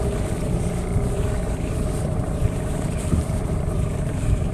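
Small fishing boat's motor running steadily underway, a constant hum with a steady tone and a few small knocks.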